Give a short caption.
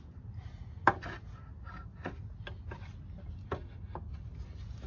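Wooden parts of a Skagerak teak plank chair being worked together by hand: wood rubbing and scraping on wood.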